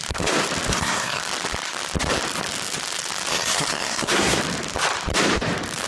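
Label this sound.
fireworks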